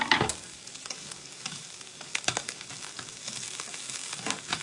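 Fried rice with egg sizzling in a hot stainless steel pan while a metal spatula stirs it, scraping and clacking against the pan in irregular sharp knocks over a steady hiss. The loudest knocks come just after the start.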